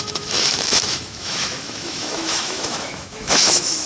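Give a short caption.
Irregular rustling and scuffing noises in short uneven bursts.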